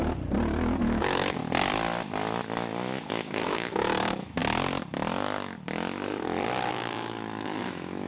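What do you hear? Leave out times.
Sport quad engines, among them a Yamaha Raptor 700's big single, revving and pulling along a dirt trail, the pitch rising and falling with the throttle.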